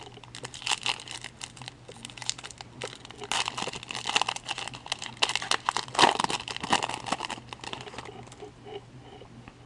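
Foil wrapper of a Topps baseball card pack crinkling and tearing as it is peeled open by hand, an irregular run of crackles that thins out near the end.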